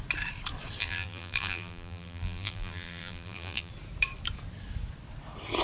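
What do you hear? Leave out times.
Metal spoon clinking and scraping against a white ceramic bowl of chili sauce as a slice of raw salmon is dipped and lifted out, a scatter of sharp clicks.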